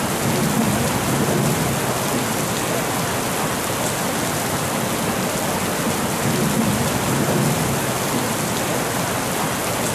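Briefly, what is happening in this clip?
Steady rain falling, an even hiss.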